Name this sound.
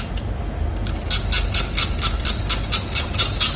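ratchet wrench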